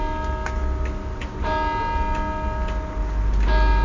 church bells and night ambience at 11pm, Karunova ulica
(Sony PCM D50, DPA4060)